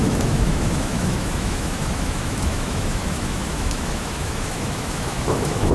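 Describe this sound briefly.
Steady rain with rolling thunder.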